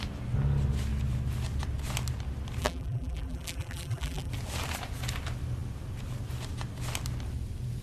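Paper rustling and crinkling as sheets in a file folder are handled and leafed through, in short scattered rustles over a low steady hum.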